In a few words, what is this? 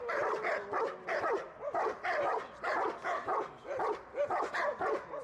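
dog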